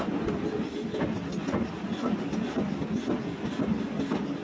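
Forging hammer blows on a white-hot steel billet: sharp knocks, evenly spaced at about two a second.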